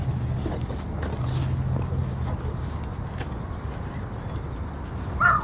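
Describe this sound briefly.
Steady low machine hum.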